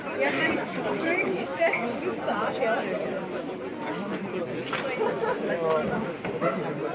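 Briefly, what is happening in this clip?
Overlapping chatter of many people talking at once in a crowded room, with no single voice standing out.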